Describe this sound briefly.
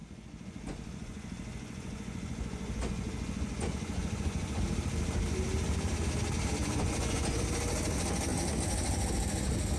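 JR 205 series 600 electric multiple unit pulling away and gathering speed.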